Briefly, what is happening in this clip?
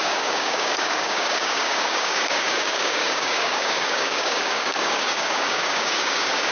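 Fast-flowing river current rushing and swirling steadily against a concrete bank, with a few brief sharp clicks over it.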